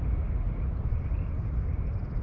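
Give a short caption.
Steady, fluttering low rumble of wind buffeting the camera microphone outdoors.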